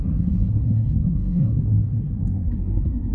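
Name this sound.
car engine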